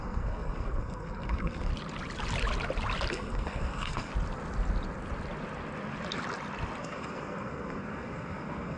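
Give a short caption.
Small sea waves lapping and washing over a rock shelf and a submerged wooden ramp, with a steady wash and a few brief splashes.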